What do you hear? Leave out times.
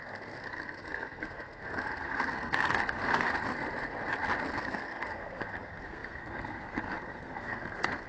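Toboggan sliding fast down a packed-snow run: a steady scraping hiss from the runners on the snow, with constant small clicks and rattles.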